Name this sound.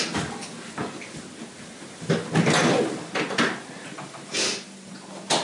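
handling noise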